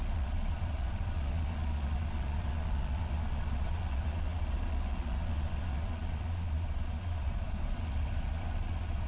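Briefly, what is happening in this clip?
Single-engine high-wing light airplane landing. A steady low drone of engine and airflow runs through the final approach.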